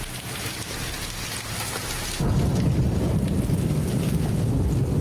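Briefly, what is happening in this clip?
Heavy thunderstorm rain pouring down steadily.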